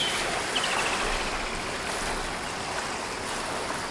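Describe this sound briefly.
Steady rush of flowing river water.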